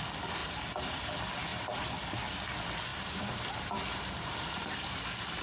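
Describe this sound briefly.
Minced chicken sizzling in a frying pan as it is stirred with a wooden spatula, with sharp clicks now and then as the spatula knocks against the pan.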